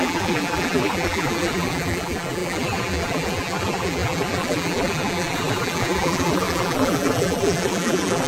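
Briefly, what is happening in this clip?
Fast mountain river rushing over rocks in whitewater rapids, a steady, even rush of water.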